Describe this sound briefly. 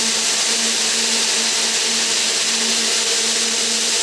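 Yarn twisting frames running: a steady whirring hiss from many spinning spindles, with a steady machine hum underneath.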